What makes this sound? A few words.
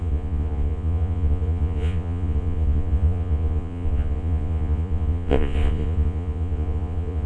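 spoon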